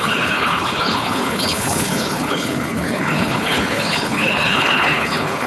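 Birds chirping outdoors: short arched calls repeated every second or so, with a longer call about four and a half seconds in, over a steady low rumble of background noise.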